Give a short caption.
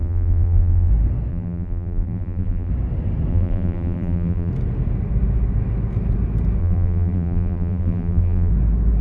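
A car driving along a road, heard from inside the cabin: a steady low rumble of engine and tyre noise that swells and eases a little, with a few faint clicks.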